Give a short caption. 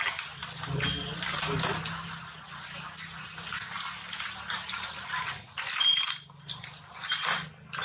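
Plastic water bottle crackling and crinkling in irregular clicks as a young long-tailed macaque bites and handles it, with a few short high peeps and a faint low hum beneath.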